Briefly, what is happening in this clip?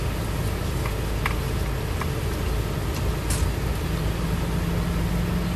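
Steady low rumble of a car idling, heard from inside the cabin, with a few faint clicks of a fork on a takeout bowl and quiet eating sounds.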